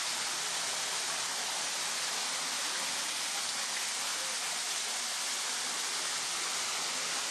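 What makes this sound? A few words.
waterfall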